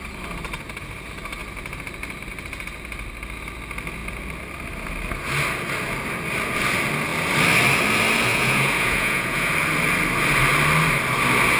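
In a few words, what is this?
dirt bike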